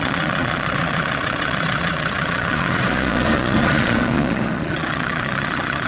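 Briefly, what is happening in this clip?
Land Rover Discovery 2's engine working as the SUV crawls through a deep muddy rut.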